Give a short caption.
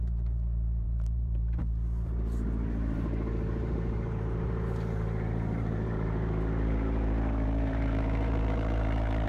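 A 2016 Fiat 500 Abarth's 1.4-litre turbocharged four-cylinder engine cranks and starts, flaring briefly before settling to a steady idle.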